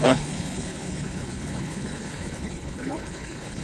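A motor engine running steadily, a low even drone with no change in speed.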